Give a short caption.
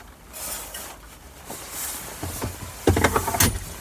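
Handling noises in a car cabin.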